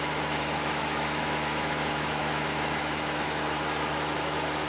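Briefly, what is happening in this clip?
The engine of a Wood-Mizer LT50 Wide portable band sawmill running at a steady speed, a constant even-pitched hum.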